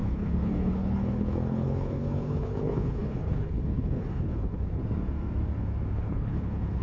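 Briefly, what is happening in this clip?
A Ducati Multistrada's V-twin engine pulls under way, with wind noise rushing past.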